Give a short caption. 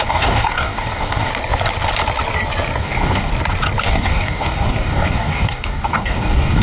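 Mountain bike rattling and knocking over a bumpy grass-and-dirt track, picked up through the handlebar-mounted camera.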